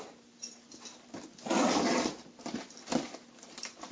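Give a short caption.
A cardboard parcel being opened by hand: packing tape is pulled and torn off the box and the cardboard is handled.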